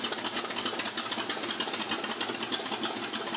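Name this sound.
boat engine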